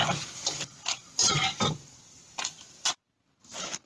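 Wire-mesh strainer and metal spatula clinking against a wok while yucca slices sizzle in hot oil, as the fried chips are scooped out. There are several sharp clinks, roughly one every half second, and the sound cuts off suddenly about three seconds in.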